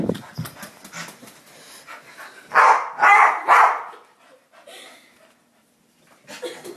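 A dog barking three times in quick succession about three seconds in, with light scuffling and knocks around the barks.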